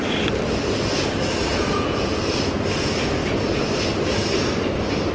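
Steady rumbling noise with a higher hiss that swells and fades about twice a second.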